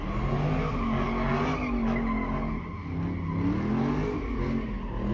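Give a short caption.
A car doing donuts.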